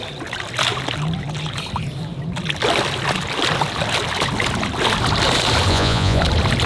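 Water sloshing and trickling with scattered small splashes, as from a swimmer moving through choppy water. A faint low hum creeps in near the end.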